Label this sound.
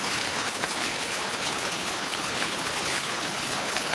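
rain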